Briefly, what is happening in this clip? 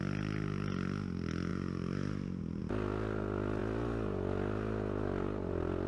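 ATV engine running under throttle while riding a rough, wet dirt trail, with rattling and scraping from the machine over the ground.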